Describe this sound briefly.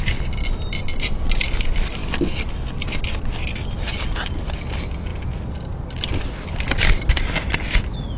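Nitrile-gloved hands handling sticky goo and a plastic toy RC car.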